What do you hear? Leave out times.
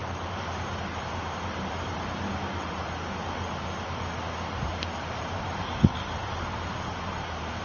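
Insects trilling in one steady high-pitched tone over a low steady hum.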